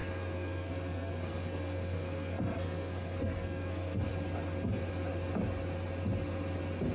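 Steady electrical mains hum with a faint high steady tone. From about two and a half seconds in, seven soft short knocks come at an even pace of a little more than one a second.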